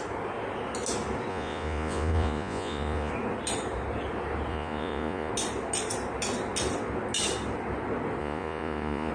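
Metal fork and spoon clinking against a plate while eating: a single clink about a second in, another near four seconds, then a quick run of five or six clinks in the second half, over a steady low hiss.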